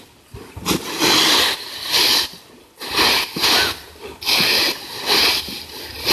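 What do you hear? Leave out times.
Leaf rake dragged through a pile of dry fallen leaves.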